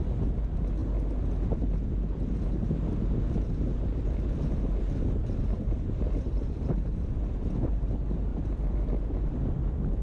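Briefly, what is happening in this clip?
Toyota FJ Cruiser driving on a snowy dirt road: a steady low rumble of engine, tyres and wind, with a few faint knocks.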